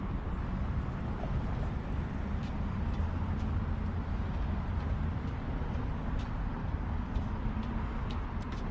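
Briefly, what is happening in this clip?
Urban road traffic passing close by.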